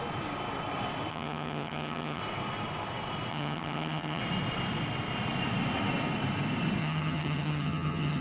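Jet engines running on an airfield flight line: a steady rushing noise with a high turbine whine over a low rumble, growing a little louder about halfway through.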